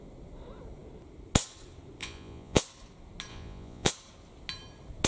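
FX Panthera .25-calibre air rifle fired four times, about a second and a quarter apart; each sharp shot is followed about two-thirds of a second later by the ring of a steel gong target struck at 109 metres.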